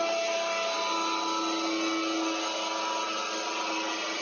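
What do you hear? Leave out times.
Handheld electric wood router running at speed, its motor giving a loud, steady whine as the bit cuts grooves into a wooden panel.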